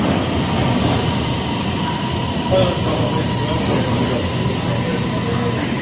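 Metro train standing at an underground station platform behind closed platform screen doors, running with a steady hum and a thin, constant high tone.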